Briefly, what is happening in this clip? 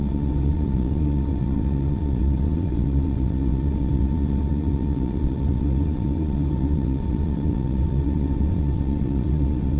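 Cabin noise of an Airbus A321-200 airliner climbing after takeoff: a steady jet-engine and airflow rumble with a constant whine above it.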